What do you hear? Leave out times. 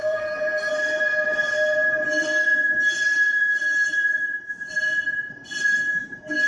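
TTC Bombardier Flexity Outlook streetcar pulling away around a tight curve. After a low steady hum.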